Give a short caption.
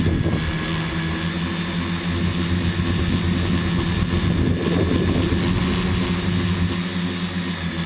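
Motors and propellers of a small radio-controlled camera aircraft running steadily in flight, a constant whine of several tones, with wind rumbling on the onboard camera.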